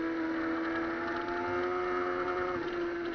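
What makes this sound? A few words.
motorcycle engine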